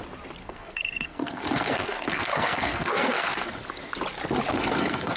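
Water splashing and sloshing at the side of a boat, heaviest for about two seconds in the middle, with a short high beep about a second in and a few knocks near the end.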